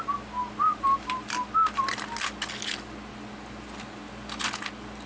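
A man whistling a short tune of about ten quick notes that drift downward over the first couple of seconds, followed by a few sharp clicks and taps of small items being handled.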